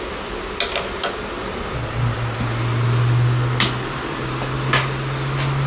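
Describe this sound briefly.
Scattered light clicks and knocks of tongs, firebrick and the door and controls of a small electric heat-treat oven.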